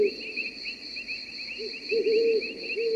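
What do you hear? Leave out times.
Night-time nature ambience: insects trilling steadily in two high, fast-pulsing tones.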